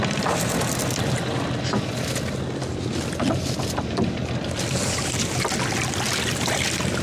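A small boat's engine running steadily at low speed, with scattered knocks and splashes.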